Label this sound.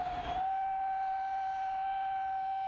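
steam locomotive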